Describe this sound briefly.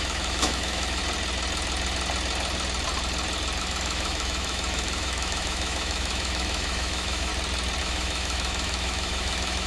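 Greengold combine harvester's diesel engine running steadily with a low, even drone, its drives turning over.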